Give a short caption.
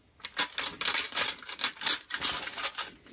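Hard plastic parts of a Transformers Authentics Optimus Prime action figure clicking and clacking as it is twisted, folded and snapped between modes by hand, in irregular runs of clicks with short pauses.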